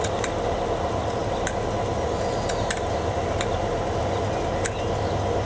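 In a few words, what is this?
diesel locomotive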